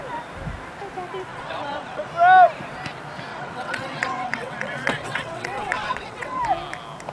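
Scattered shouts and calls from players and spectators across an outdoor soccer field, with one short, loud call about two and a half seconds in.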